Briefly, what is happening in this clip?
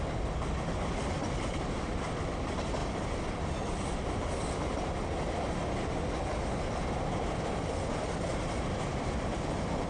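Cars of a CSX mixed freight train rolling past: the steady noise of steel wheels on the rails.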